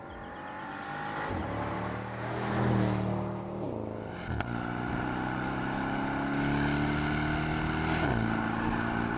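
A Bentley Flying Spur V8's 4.0-litre twin-turbo V8 accelerates toward and past, its note climbing and loudest as it goes by, then falling away. It is then heard close up from alongside the car, pulling steadily under load, with a quick drop in pitch near the end as the dual-clutch gearbox shifts up.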